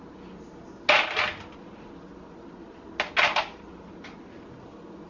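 Cooked rice being scooped from a metal pot into a disposable aluminium foil tray: two short scraping clatters of utensil on cookware, about a second in and just after three seconds, with a fainter knock after four seconds.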